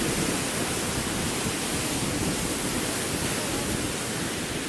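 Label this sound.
wind and waves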